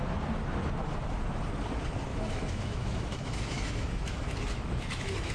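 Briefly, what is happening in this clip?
City street ambience: a steady low traffic rumble.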